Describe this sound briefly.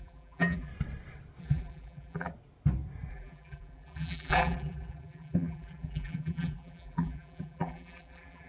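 Knife chopping potatoes on a cutting board.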